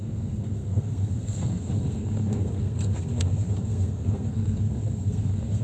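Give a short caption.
Steady low rumble of a car driving slowly.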